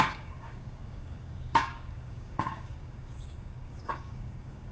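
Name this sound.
knocking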